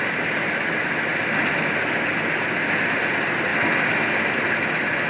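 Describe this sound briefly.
Preet 987 combine harvester cutting wheat: engine and harvesting machinery running steadily under load.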